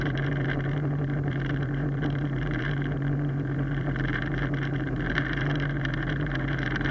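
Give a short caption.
Small Hangkai outboard motor running steadily, pushing an inflatable boat, with a sound the owner calls weird.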